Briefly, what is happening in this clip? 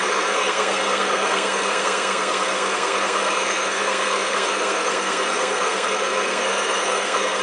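A workshop machine running steadily, giving a constant even noise with no breaks or changes.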